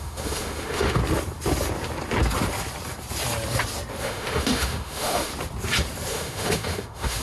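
A quilted waterproof cargo liner rustling and shuffling as it is pushed and smoothed across a car's cargo floor, with irregular soft knocks from hands and knees on it, the loudest about four and a half seconds in.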